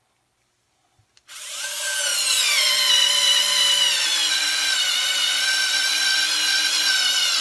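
WORX WX240 4V cordless screwdriver's motor whining as it drives a 2-inch screw into wood with no pilot hole. It starts about a second in, after a couple of faint clicks. Its pitch drops as the screw bites, then holds steady.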